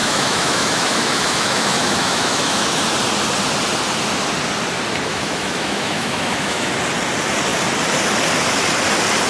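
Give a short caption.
Lower Bertha Falls, a mountain waterfall cascading down rock ledges.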